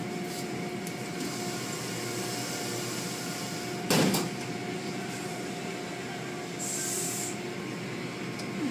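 Steady machinery hum of a car wash, with one sharp knock about halfway through and a short hiss a few seconds later.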